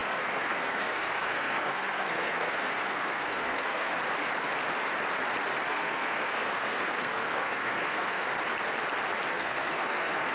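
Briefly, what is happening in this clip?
Large audience applauding steadily, a dense, unbroken wash of clapping.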